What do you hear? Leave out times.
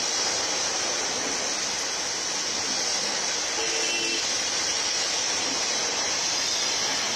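Heavy rain falling steadily, an even hiss throughout.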